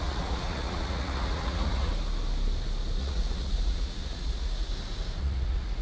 Narrow alley, Cicada cry, Traffic sound, The train runs through, Railroad Crossing
Zhongli District, Taoyuan City, Taiwan, 28 July 2017, ~06:00